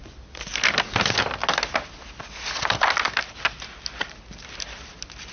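Pages of a spiral-bound binder being turned by hand, rustling in two bouts about a second in and about three seconds in, with a few light handling ticks after.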